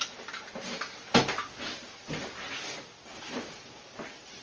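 A few light knocks and clicks of handling in a small room, the sharpest about one and a half seconds in.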